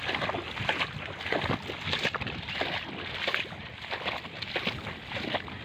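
Shallow, muddy pond water sloshing and splashing in irregular strokes, about one or two a second, as someone moves through it.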